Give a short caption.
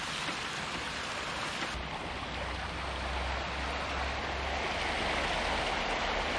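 Dense, steady splashing and churning of water from a large crowd of catfish thrashing at the surface of a packed concrete tank as they feed.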